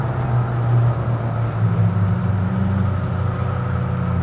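A vehicle engine idling steadily, a low hum with a slight shift in pitch about one and a half seconds in.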